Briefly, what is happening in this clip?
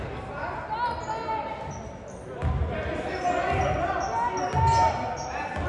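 Basketball game sounds in a gym: a ball bouncing on the court.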